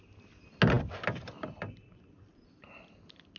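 A heavy thump in a small fishing boat about a second in, followed by a few lighter knocks and clicks, while a caught redear sunfish (shellcracker) is handled and unhooked.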